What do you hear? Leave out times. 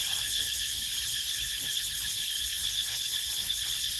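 Steady chorus of insects.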